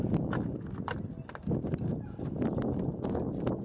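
Footsteps and shuffling movement on parking-lot pavement beside a car, with many short knocks and rustling on the handheld microphone.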